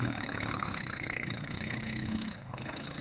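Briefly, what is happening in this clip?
ATV engine revving up and falling back as the quad drives through a shallow river.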